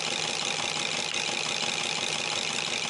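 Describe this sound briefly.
Six-cylinder boxer-layout model Stirling engine running at a steady speed, a fast, even mechanical whir of its crank and linkages.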